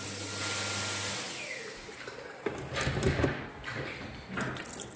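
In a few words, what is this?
hand dryer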